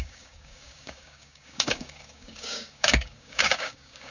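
A few irregular sharp knocks and clatters, about four in all, with a pair close together near the end, the last ringing briefly.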